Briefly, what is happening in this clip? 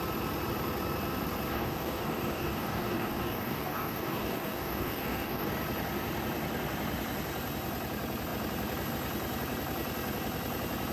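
Airbus A320-family airliner running on the ground: a steady jet whine over a low rumble, with a thin high whistle held throughout.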